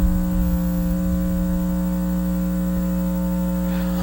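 Steady electrical mains hum on the audio feed: a constant buzz of fixed tones that does not change.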